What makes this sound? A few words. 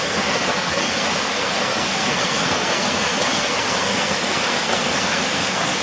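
stream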